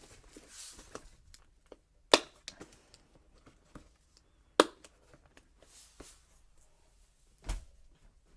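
Plastic bead containers rattling as a fabric-covered storage case is folded shut, then two sharp clicks about two and a half seconds apart as its snap-button tabs are fastened. A low thump near the end.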